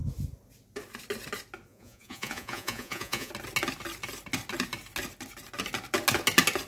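Wire balloon whisk beating thick pancake batter in a bowl, a fast run of clicks and scrapes as the wires knock and drag against the bowl's sides while red food colouring is mixed in. After a soft thump and a few light taps, the steady whisking starts about two seconds in and grows louder towards the end.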